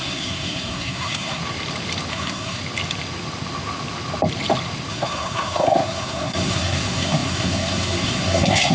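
Water lapping against a kayak hull with a little wind, and a few small knocks and clicks on the boat about four and a half seconds in and again near the end.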